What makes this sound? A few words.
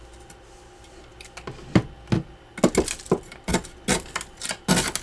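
frost scraping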